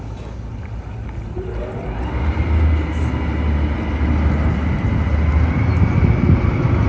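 Tour boat's engine throttling up: a low rumble grows louder about two and a half seconds in with a rising whine, over the churn of the propeller wash.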